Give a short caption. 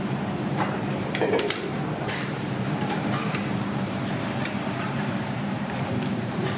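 Cooked giant isopod shell being broken apart and picked clean by hands in plastic gloves.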